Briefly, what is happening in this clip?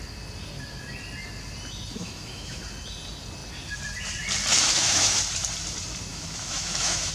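Outdoor ambience with a bird calling a series of short whistled notes that step up and down in pitch.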